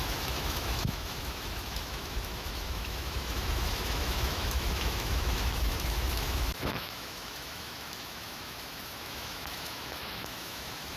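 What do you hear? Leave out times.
Heavy rain falling steadily, with scattered sharp close taps.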